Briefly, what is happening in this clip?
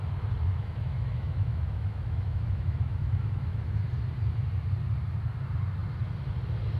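Jet engines of a Boeing 737-800 (CFM56 turbofans) running at low taxi thrust as it lines up on the runway.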